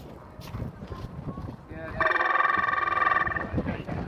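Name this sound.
buzzer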